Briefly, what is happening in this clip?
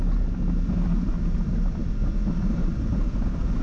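ATV engine running steadily under way on a gravel trail, with wind noise on the microphone.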